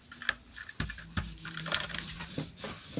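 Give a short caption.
Small handheld clothes iron pushed back and forth over a cotton mask panel on a cloth-covered table: faint rustling and scraping of fabric with irregular light clicks and taps.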